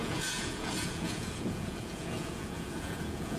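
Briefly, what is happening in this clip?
Freight cars of a manifest train rolling past at speed: a steady rumble of steel wheels on rail with clickety-clack over the joints.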